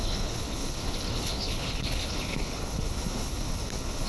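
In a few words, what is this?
bird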